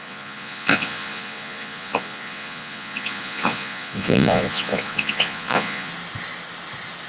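Four sharp, separate computer mouse clicks spread over several seconds, with a short murmur of voice about halfway through.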